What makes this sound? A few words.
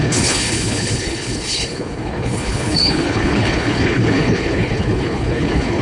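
commuter train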